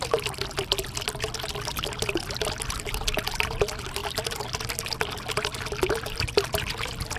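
Small urn fountain trickling, water spilling from the urn into the basin below in a steady patter of small splashes and drips.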